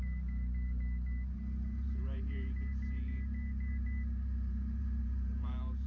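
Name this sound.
car engine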